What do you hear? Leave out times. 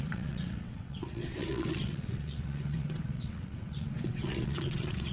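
A wooden spoon scraping and knocking in a clay handi of mutton curry as it is served onto a plate, a few sharp clicks and knocks, over a steady low rumble. Faint short bird chirps can be heard too.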